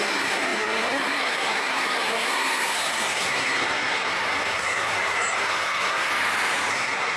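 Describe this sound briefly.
City street traffic noise: a steady wash of passing cars.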